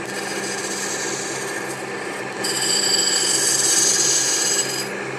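Surface grinder's wheel grinding the edge bevel of a Felco No. 8 pruner blade held in a pivoting jig, over a steady motor hum. The hiss of the steel on the wheel fades just after the start, then comes back louder from about two and a half seconds in for about two seconds, a second grinding pass.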